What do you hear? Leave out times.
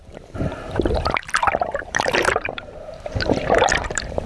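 Water sloshing and gurgling around an underwater action camera, with uneven bubbly crackles and splashes from a freediver's fins kicking near the surface.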